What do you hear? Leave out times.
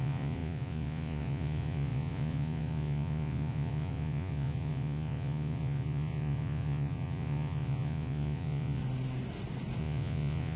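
Four-cylinder car engine heard from inside the cabin, droning steadily at high revs under highway speed, with tyre and wind noise.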